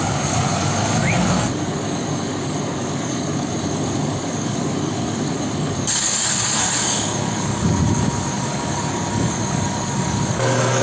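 Fire truck engines running with water jets rushing from their roof nozzles, a steady noisy rush that changes abruptly between short shots; near the end a steady engine hum comes in.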